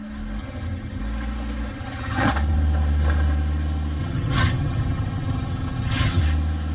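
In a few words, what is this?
car engine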